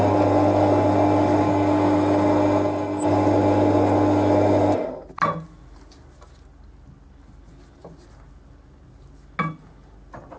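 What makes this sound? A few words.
drill press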